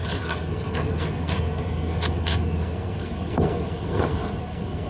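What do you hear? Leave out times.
Aerosol toner can sprayed in many short puffs of hiss, adding more colour to a wooden chair arm.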